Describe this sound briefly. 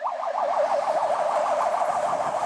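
Police vehicle sirens passing in convoy.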